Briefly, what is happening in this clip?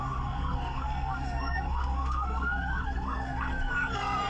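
Fire engine siren heard from inside the cab.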